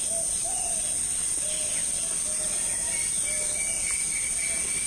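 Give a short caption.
Insects chirring steadily in a high, unbroken drone, with a few scattered light clicks.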